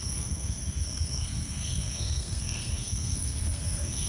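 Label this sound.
insects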